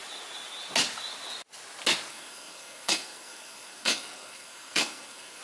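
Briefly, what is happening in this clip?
Wood being chopped into chips with a long hand blade.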